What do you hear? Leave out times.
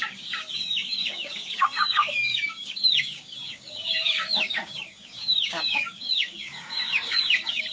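Young kampung chickens peeping continuously: many short, high calls that fall in pitch, overlapping from several birds.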